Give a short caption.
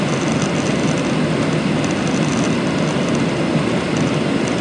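Steady cabin drone of a Boeing 737 climbing out after takeoff, heard from a seat over the wing: jet engine noise and rushing air, unchanging throughout.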